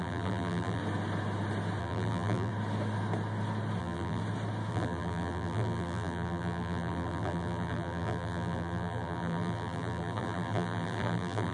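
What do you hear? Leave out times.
Inside the cabin of a Pontiac GTO with a V8, driving through a torrential downpour: a steady low engine and road drone under an even hiss of heavy rain on the car, with a few faint ticks.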